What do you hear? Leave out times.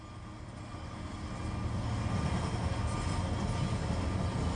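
BNSF diesel locomotive's multi-chime air horn sounding for a grade crossing.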